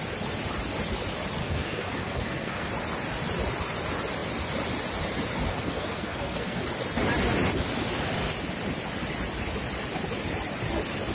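Steady rushing of a waterfall pouring into its pool, with the rapids of the rocky stream below. About seven and a half seconds in, a loud burst of noise lasts about half a second.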